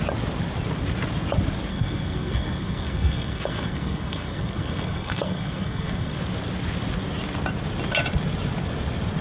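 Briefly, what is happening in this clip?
Cleaver knocking on a round wooden chopping block while chopping garlic.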